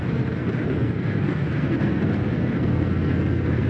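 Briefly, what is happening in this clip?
2019 Harley-Davidson Fat Bob 114's Milwaukee-Eight V-twin with Rinehart slip-on exhausts running steadily at cruising speed, with wind and road rush.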